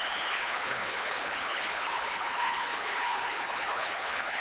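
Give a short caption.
Large theatre audience applauding steadily, with a few long whistles sounding over the clapping.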